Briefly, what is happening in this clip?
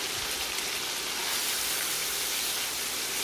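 Meat and sliced red onion sizzling in a hot wok, with a few sharp clicks of the spatula against the pan.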